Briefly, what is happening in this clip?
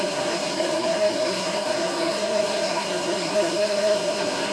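Bench-mounted horizontal boring machine running with a steady electric motor hum and whine.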